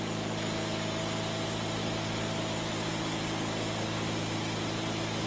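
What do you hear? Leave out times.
Wood-Mizer portable band sawmill at work: its engine runs steadily while the band blade saws along a log, a constant mechanical noise throughout.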